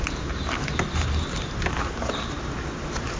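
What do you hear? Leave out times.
Hands fitting a bag-style e-bike battery and its straps onto a bike frame.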